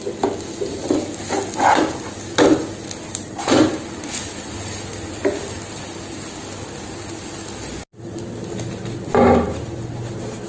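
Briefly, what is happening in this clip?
Omelette batter of egg and chopped drumstick leaves hitting a hot nonstick frying pan and sizzling loudly, the sizzle slowly dying down.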